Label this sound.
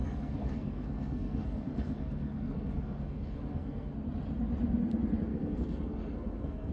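freight train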